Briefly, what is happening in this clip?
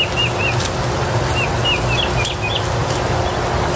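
A small bird chirping in three quick runs of short high notes, with a few sharp clicks from hand pruners snipping rose canes, over a steady low rumble.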